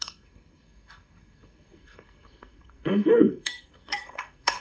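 Metal spoon clinking and scraping against a ceramic bowl while eating, with a few sharp clinks in the last two seconds. A short hum from the eater about three seconds in.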